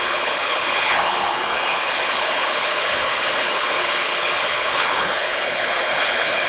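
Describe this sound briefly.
Handheld hair dryer blowing a steady rush of air with a faint motor hum, aimed at wet acrylic paint to push it out into a bloom.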